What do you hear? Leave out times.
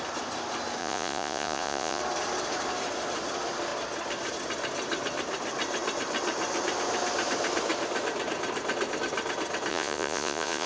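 Heavy construction machinery at work, hydraulic excavators among them: a steady diesel drone with metallic rattling and clanking, and short squealing tones here and there.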